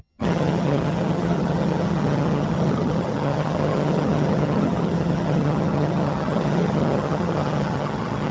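The Terek, a mountain river running full, rushing over a weir: a loud, steady noise of water. It starts abruptly just under half a second in and breaks off just before the end.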